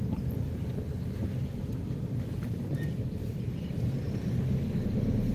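Car driving along, heard from inside the cabin: a steady low rumble of engine and tyres. It drops out briefly near the end.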